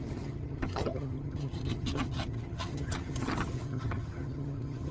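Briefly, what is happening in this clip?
Rain gear rustling and scraping against a chest-mounted camera's microphone as the wearer bends over, with scattered clicks and a few knocks. A steady low motor hum runs underneath.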